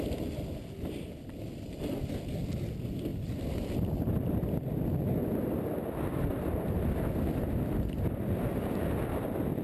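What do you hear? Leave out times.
Wind rushing over a moving action camera's microphone during a downhill snowboard run, mixed with the scrape of the board sliding over packed snow.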